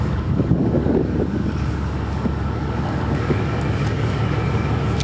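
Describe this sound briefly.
Steady drone of a wooden Fifie herring drifter's engine as the boat runs under power, with wind buffeting the microphone and a few light knocks on deck.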